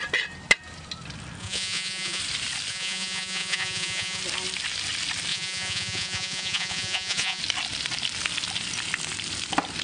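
A metal spatula clicks and scrapes in an aluminium wok of hot oil. About two seconds in, a loud sizzle starts suddenly as ground curry spice paste hits the hot oil, then frying runs steadily while the spatula stirs, with an occasional clink.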